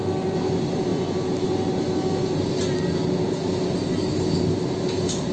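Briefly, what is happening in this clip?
Vande Bharat Express electric train set running along the line, heard from inside a chair-car coach: a steady rumble carrying a hum of a few held tones, with occasional faint clicks.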